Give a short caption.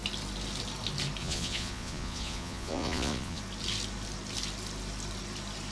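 Handheld bathtub shower head spraying water onto a dog's wet coat, rinsing off shampoo and dirt, with an uneven spatter as the spray moves over the fur and splashes into the tub.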